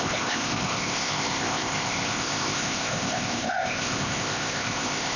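Steady rushing noise of surf and wind on a beach, even in level throughout, with faint distant voices now and then.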